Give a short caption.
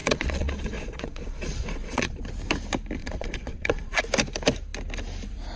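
Scattered sharp clicks and light rattles of plastic steering-wheel parts and fittings being handled and pried apart.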